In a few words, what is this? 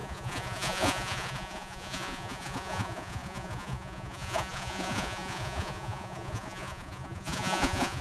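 waves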